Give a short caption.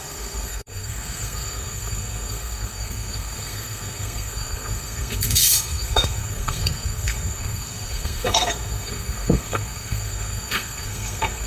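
Hammer striking a chisel into a solid wooden beam.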